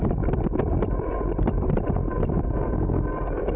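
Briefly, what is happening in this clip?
Wind buffeting the microphone and road rumble from a moving bicycle, with a faint steady whine.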